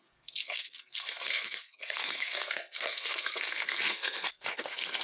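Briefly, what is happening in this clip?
Plastic shrink-wrap on a Mini Brands capsule ball crinkling and tearing as its tear strip is pulled off. A few short rustles come first.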